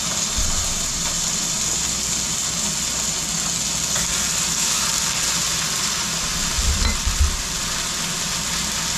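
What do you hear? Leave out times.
Top round steak searing on high heat in a hot oiled frying pan.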